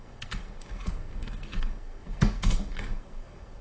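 Computer keyboard keystrokes: a handful of scattered key presses, the loudest two about two and a half seconds in, then a short pause.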